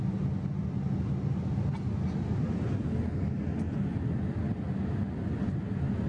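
Steady, deep cabin noise of a Boeing 787 Dreamliner airliner in cruise: an even rush of engine and airflow sound, heard from a seat inside the cabin.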